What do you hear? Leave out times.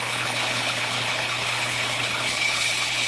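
Metal lathe running, turning a small metal fitting.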